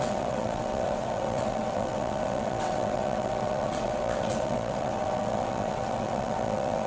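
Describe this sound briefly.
Steady hum of automated production machinery, several held tones at an even level.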